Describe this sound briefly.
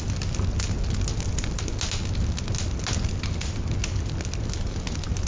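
Small wood fire burning low and crackling, with irregular sharp pops over a steady low rumble.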